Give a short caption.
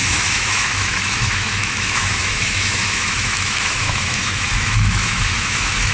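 Okra and mutton sizzling as they fry in a wok while being stirred, a steady hiss throughout.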